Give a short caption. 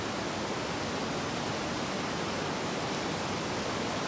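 Steady rushing and splashing of the Breitach river in a narrow rock gorge, with water pouring off the overhanging cliffs onto the path.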